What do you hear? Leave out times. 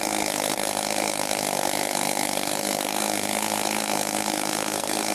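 Vintage two-stroke chainsaws running at full throttle, cutting steadily through a thick log. The engine note dips and recovers slightly as the chain bites.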